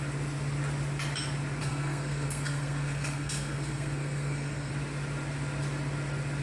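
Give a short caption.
A steady low hum throughout, with a few light clicks of a metal spoon against a small bowl as food is scooped and tasted.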